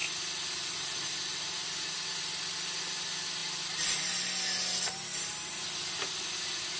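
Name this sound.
table saw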